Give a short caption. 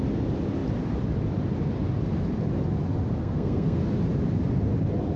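Rotary log debarker line running, with logs moving along its chain conveyors: a loud, steady, dense machine noise, heaviest in the low end, with no separate knocks standing out.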